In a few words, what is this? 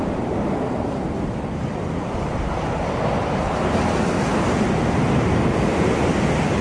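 ocean waves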